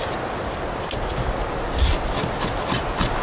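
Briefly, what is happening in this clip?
Knife blade shaving bark and wood off the edge of a wooden rabbit stick (throw stick), a series of short scraping strokes at uneven intervals.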